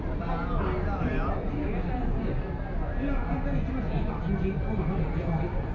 自由黃昏市場, Kaohsiung City - Walking through the market
Walking through the market
Sony PCM D50+ Soundman OKM II